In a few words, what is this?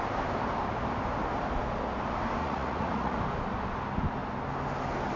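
machine noise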